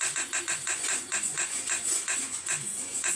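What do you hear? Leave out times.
Roulette-wheel app on a phone's speaker ticking as the spinning wheel passes each peg.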